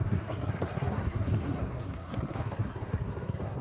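Small engine running steadily with fast, even pulses while the vehicle moves along, with wind buffeting the microphone.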